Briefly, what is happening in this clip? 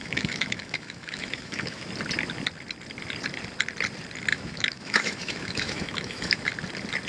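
Salomon skis running fast over packed snow on a downhill run: a continuous hissing scrape, uneven in loudness, with many short knocks and chattering clicks from the skis on the snow.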